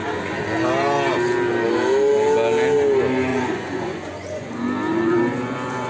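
Young beef calves, Simmental and Limousin crosses, mooing: three calls, each rising and then falling in pitch, the longest in the middle.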